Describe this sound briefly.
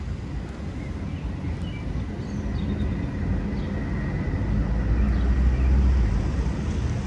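Outdoor street ambience.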